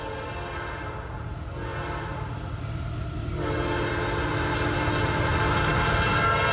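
Norfolk Southern diesel freight locomotive's air horn sounding for a grade crossing as the intermodal train approaches. The blasts are split by short gaps, and the last is held long and grows louder, over the low rumble of the locomotives.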